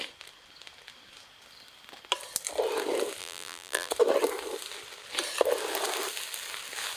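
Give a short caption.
Metal spatula stirring and scraping fried rice in a steel cooking pot over a wood fire, the rice sizzling.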